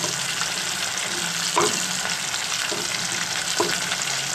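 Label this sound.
spoon stirring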